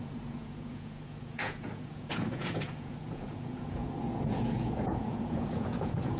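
Scattered small knocks and clicks, about five over several seconds, over a faint steady hum: a pet rat moving about its cage on pellet bedding right beside the camera.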